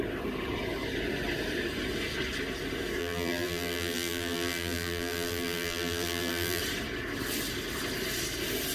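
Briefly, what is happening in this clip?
High-pressure drain jetter running: a steady rush and hiss of water as the jet hose works through a blocked drain pipe, with spray escaping from the open pipe fitting, clearing the blockage.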